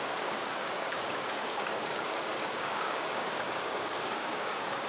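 Steady hiss of water running and trickling over rock in a small gorge stream, with a few faint ticks through it.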